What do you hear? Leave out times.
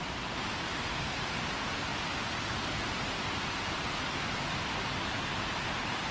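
Waterfall cascading down a rocky slope.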